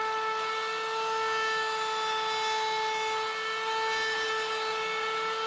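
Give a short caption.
Table-mounted router running steadily with a high whine.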